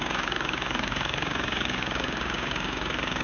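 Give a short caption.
Bell 430 twin-turbine helicopter running on the ground with its four-blade main rotor turning: a steady turbine rush with a rapid, even rotor beat underneath and a thin high whine over it.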